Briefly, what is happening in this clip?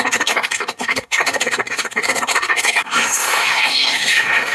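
Cloth rubbing wood stain onto bare wooden boards in continuous wiping strokes.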